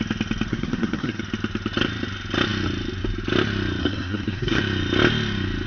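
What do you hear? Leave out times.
Pit bike's single-cylinder engine idling.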